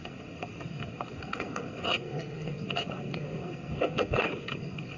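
Screwdriver and hands working inside a circular saw's plastic motor housing to free the field coil (stator): scattered light clicks and clinks, then three sharp knocks in quick succession near the end.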